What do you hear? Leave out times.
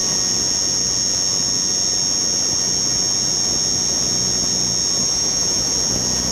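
Onboard sound of a radio-controlled helicopter in flight: a steady high-pitched whine over a rushing of wind and rotor noise with a low hum.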